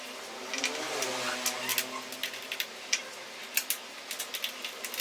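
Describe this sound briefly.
Scattered clicks and light knocks of metal hardware and a hand tool as bolts are fitted into the mechanism under an office chair seat.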